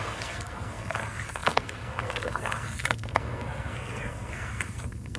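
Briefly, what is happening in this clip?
Wet sand-cement blocks crunching and crumbling as hands squeeze them in a plastic tub of cement water.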